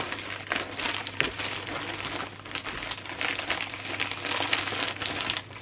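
Plastic packaging crinkling and rustling as it is handled and opened, in an irregular run of crackles.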